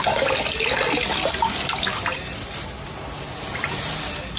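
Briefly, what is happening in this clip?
A mug on a stick dipped into a bucket of water and drawn back out, with water trickling and dripping.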